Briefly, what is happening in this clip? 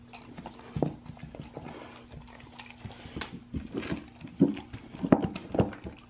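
Great Dane chewing and gnawing a raw deer shank.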